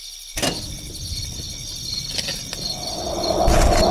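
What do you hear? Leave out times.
Crickets chirping.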